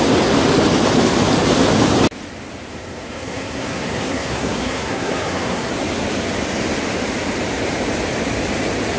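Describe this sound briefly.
Mountain stream running over granite rocks and a small cascade, a steady rush of water.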